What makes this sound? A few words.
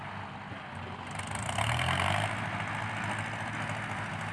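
tractor engine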